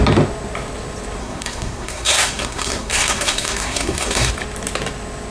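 Foil trading-card pack crinkling and crackling as it is torn open by hand, in irregular rustles about one and a half and two and a half seconds in. A low thump on the countertop at the very start.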